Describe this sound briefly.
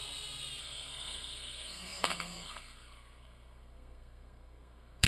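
Syma X5C quadcopter's four small electric motors and propellers whining steadily while hovering.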